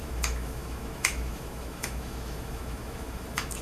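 A handful of sharp, isolated clicks at irregular intervals, the clearest about half a second and a second and a quarter in and two close together near the end, over a steady low hum.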